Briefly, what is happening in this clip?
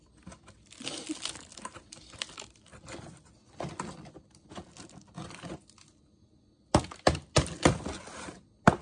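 The hard, over-cooked crust of sticky rice cooked in bamboo crackles as fingers break and peel it off the bamboo, in several bursts.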